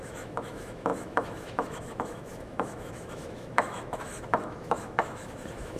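Chalk writing on a blackboard: a string of irregular sharp taps and short scrapes as letters are written.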